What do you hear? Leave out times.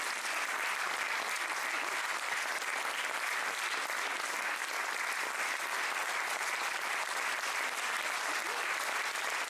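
Theatre audience applauding steadily, a long unbroken round of clapping.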